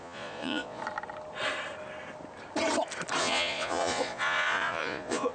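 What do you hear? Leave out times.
A man retching and dry-heaving.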